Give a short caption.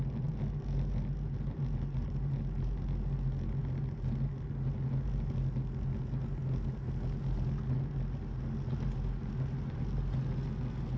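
Steady wind noise buffeting an action camera's microphone, with the rumble of racing-bike tyres on brick paving, at about 40 to 50 km/h.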